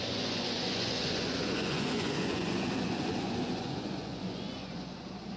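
A motor vehicle passing by, its noise swelling to a peak about two seconds in and then slowly fading, over a steady low hum.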